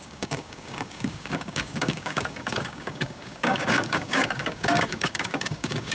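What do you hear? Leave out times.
A thin cable being pushed under a car's plastic interior trim panel and along the carpet.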